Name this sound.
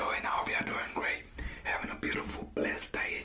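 whisper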